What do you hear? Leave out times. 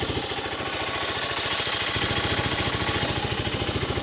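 Zongshen 250 motorcycle's air-cooled single-cylinder four-stroke engine running steadily with a rapid, even mechanical beat and no revving.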